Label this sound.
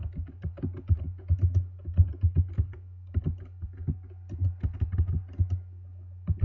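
keyboard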